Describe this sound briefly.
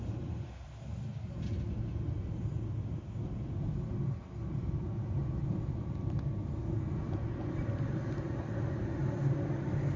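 Keihan Ishiyama Sakamoto Line tram running along its track, heard from inside the car as a steady low rumble of motors and wheels on rails.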